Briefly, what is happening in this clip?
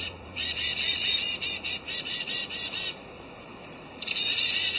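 Small forest birds calling.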